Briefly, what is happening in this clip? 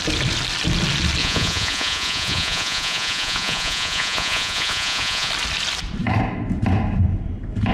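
Steady sizzle of fish frying in hot oil on the stove, with a few soft knocks.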